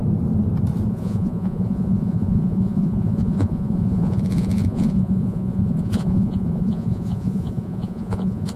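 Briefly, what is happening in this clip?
Car cabin noise while driving.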